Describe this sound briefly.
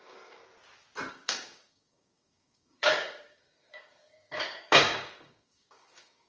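PowerBlock adjustable dumbbells being set down and handled on the floor.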